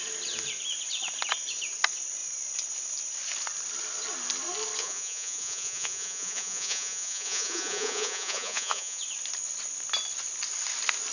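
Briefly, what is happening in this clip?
Steady high-pitched insect shrilling from the forest, with scattered soft clicks and a few faint wavering tones coming and going.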